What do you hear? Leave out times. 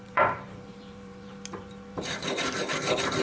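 Hand file scraping rust scale off a rusty steel knife blank, in long runs of strokes broken by a few short pauses.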